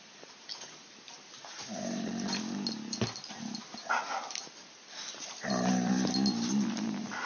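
A Dalmatian and a King Charles spaniel play-fighting, with low growls in two long stretches, about one and a half seconds in and again about five seconds in, and a third starting near the end.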